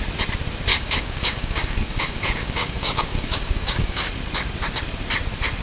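Hedgehogs huffing during courtship: a run of short, sharp puffs, about three a second.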